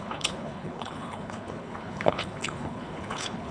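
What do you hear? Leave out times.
Close-miked chewing and wet mouth sounds of someone eating spicy fish curry and rice by hand: many short clicks and smacks.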